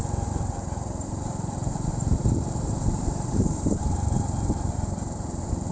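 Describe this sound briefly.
Honda Win 100's single-cylinder four-stroke engine running steadily as the motorcycle is ridden.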